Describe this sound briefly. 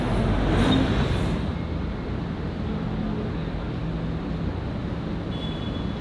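Heavy diesel trucks hauling shipping containers through a container-port gate.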